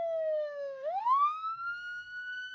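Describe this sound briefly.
Police car siren on wail: each cycle rises quickly in pitch.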